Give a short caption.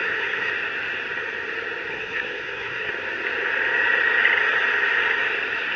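Riding noise from a motor scooter on the move: a steady rush of wind and road noise that swells and eases with speed.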